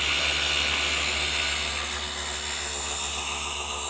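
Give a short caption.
Flex FX3331 24V cordless gear-driven orbital polisher running steadily, polishing car paint with a foam pad.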